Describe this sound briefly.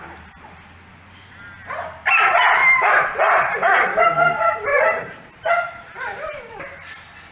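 Dog barking repeatedly in runs of about three to seven sharp barks, with short pauses between runs.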